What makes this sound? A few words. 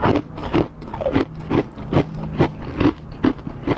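ice chewing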